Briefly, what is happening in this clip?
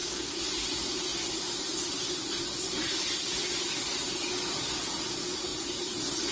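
Shower running: a steady hiss of falling water.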